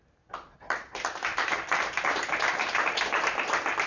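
Audience applause: a first lone clap about half a second in, then many hands clapping together, quickly building into steady applause.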